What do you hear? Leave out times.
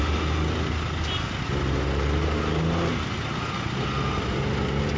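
Busy street traffic: cars and motorcycles running and passing, with voices in the background.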